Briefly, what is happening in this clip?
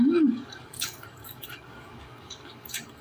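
A person chewing a mouthful of rice and stir-fried vegetables, with a few sharp wet mouth clicks and smacks.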